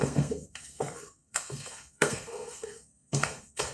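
A hand squishing and working thick puto batter in a large basin, in irregular strokes with short pauses between them.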